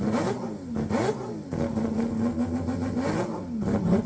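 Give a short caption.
Pulse Performance's naturally aspirated six-rotor Wankel engine, three 13B two-rotor engines joined into one, revving hard under load in a Mazda RX-7 doing a burnout. The revs swing up and down with rapid sharp crackles.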